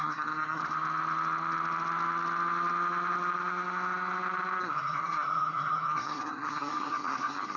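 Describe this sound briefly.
Aprilia AF1 two-stroke motorcycle engine under way.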